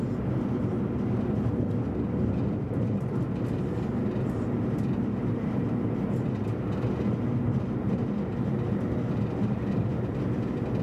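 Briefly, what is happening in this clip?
Cabin noise inside an E257 series 500 electric limited-express train running at speed: a steady rumble of wheels on rails with a low hum underneath.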